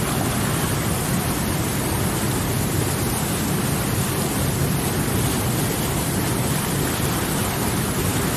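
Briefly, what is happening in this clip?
Whitewater rapids rushing over boulders.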